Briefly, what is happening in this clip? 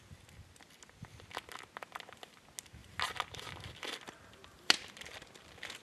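Plastic bag crinkling and rustling as it is handled, in irregular bursts.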